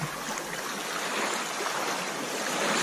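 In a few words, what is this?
waves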